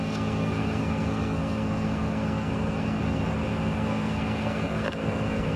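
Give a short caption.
Engine of a hydraulic pump unit running steadily under load, powering a hydraulic jack lifting a derailed electric locomotive.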